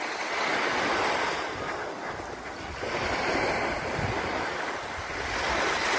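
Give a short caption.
Small waves breaking and washing up a sandy beach.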